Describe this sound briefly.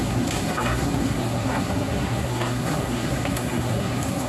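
Corn-tortilla taquitos frying in shallow oil in a skillet, a steady sizzle. There are a few light clicks as the metal tongs and spatula touch the pan.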